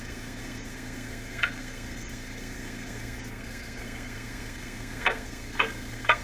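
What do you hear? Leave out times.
A steady low hum with a few sharp ticks all on one note.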